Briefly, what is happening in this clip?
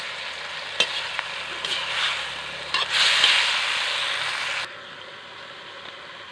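Fish, potato and tomato frying in a metal wok, a steady sizzle, stirred with sharp scrapes and taps of the utensil against the pan.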